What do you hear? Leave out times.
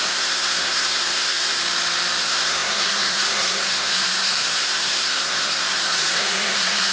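Vacuum-driven Lego single-piston engine with a 3D-printed roots-style supercharger running at high revs: a steady buzzing hum over the rush of the vacuum's suction.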